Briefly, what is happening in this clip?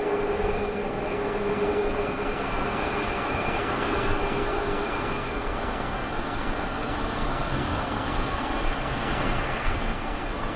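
Steady airport apron machinery noise: a continuous low rumble with several held whining tones that shift and swap over slowly, of the kind made by aircraft auxiliary power units, ground power units and jet engines around a parked airliner.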